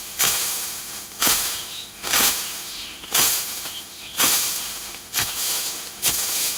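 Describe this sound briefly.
Wood being chopped with a blade.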